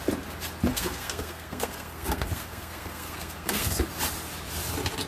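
Cardboard shipping box and its shredded-paper packing being handled: irregular rustling with light knocks and taps of cardboard.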